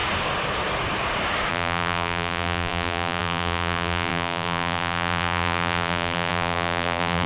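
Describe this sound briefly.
Airbus A350-900's Rolls-Royce Trent XWB turbofan engines running at low taxi power: a steady jet rush and whine.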